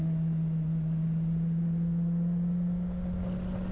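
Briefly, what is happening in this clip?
Honda CBR600RR's inline-four engine pulling steadily at a moderate, wavering pitch.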